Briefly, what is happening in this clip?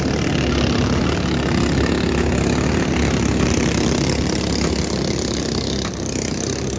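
Motorboat engine running steadily, with a wash of water and wind noise over it.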